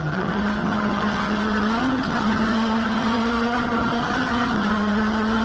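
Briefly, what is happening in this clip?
Citroën Saxo rally car's engine at racing speed, heard from inside the cabin. The revs climb and drop back again and again through gear changes, and sag several times as it slows for bends.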